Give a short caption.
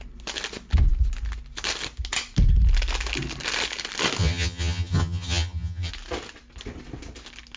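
Plastic wrap being torn and crumpled off Panini Prizm football card boxes, with foil card packs crinkling as they are handled. Several dull knocks as boxes and packs are set down on the table.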